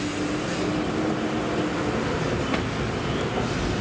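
Truck's diesel engine running next to the car, a steady rumble with a humming tone in the first half, over street noise; a brief knock a little past the middle.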